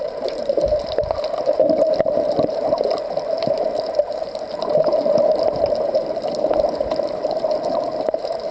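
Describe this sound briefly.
Underwater sound picked up by a submerged waterproof compact camera while snorkeling: a steady muffled water rush with many small clicks and a few low thumps.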